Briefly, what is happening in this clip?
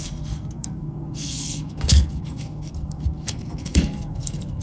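The steel blade of a Crescent Lufkin Control Series 25 ft tape measure is scraped along a ridged mat in a durability test. First come scattered clicks and short rubs.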